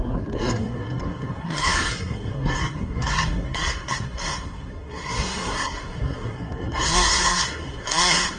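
HPI Baja RC car's 29cc two-stroke reed-valve engine revving in a series of throttle bursts, its pitch rising and falling with each one. There are several short blips in the middle and longer, louder revs near the end.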